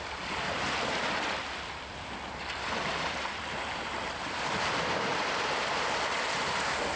At the beach, sound of the Waves
Zoom H2n MS+XY